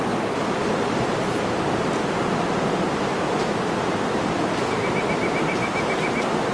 waterfall and birds chirping
The sound of a rushing waterfall with birds chirping in the background
waterfall, nature, ambient, stream, water, ambience, birds, field-recording, river, rapids